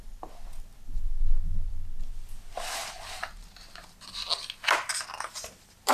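Pages of a large hardback photo book being turned by hand: paper rustling and swishing, with a sharp flick about four and a half seconds in and another near the end.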